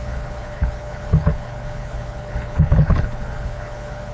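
Computer mouse clicking: a quick pair of clicks about one and a half seconds in and a quick cluster of clicks around three seconds in, over a steady low electrical hum.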